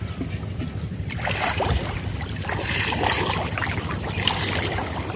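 Shallow water sloshing and splashing as a man wades along a gill net and a caught catfish thrashes in it, starting about one and a half seconds in, over a steady low hum.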